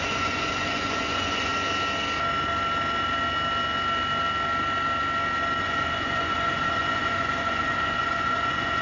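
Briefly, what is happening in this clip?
Cabin noise inside a CH-53E Super Stallion heavy transport helicopter: a loud, steady drone of rotor and turboshaft engines, with several high, constant whine tones running through it.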